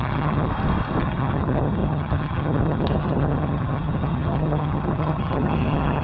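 Loud, steady wind rushing over the microphone of a bike-mounted action camera moving at racing speed, with a few faint clicks.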